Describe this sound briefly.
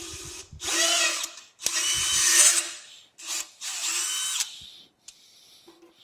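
Cordless drill power-tapping 1/4-28 threads into a metal tray.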